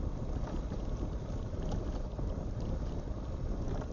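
Motorcycle running under load while climbing a steep dirt road, with heavy wind rumble on the microphone.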